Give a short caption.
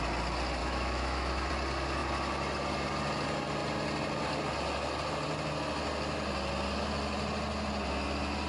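A heavy engine running steadily, its note stepping up and down a few times.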